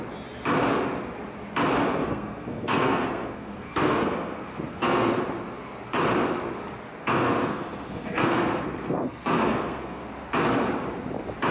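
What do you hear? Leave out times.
Steady time-keeping beat for a mass PT drill.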